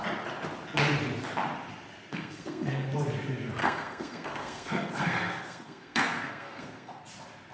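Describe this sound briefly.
Table tennis play: the ball clicking sharply off bats and table in quick, irregular strikes, with voices between the rallies.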